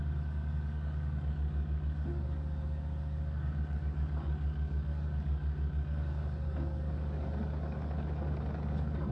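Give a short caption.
Terex TC75 compact excavator's diesel engine running steadily with an even low throb.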